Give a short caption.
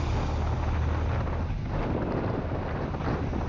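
Motorcycle engine running steadily at cruising speed, mixed with wind noise on the microphone.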